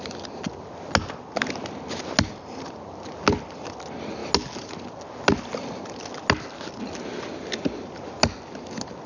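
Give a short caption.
The stainless steel plates of a folding Firebox stove clinking and clicking as they are slotted together.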